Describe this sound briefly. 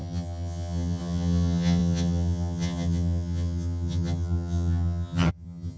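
Light clicks and taps of a small screwdriver and small parts on a laptop motherboard, over a steady low background rumble.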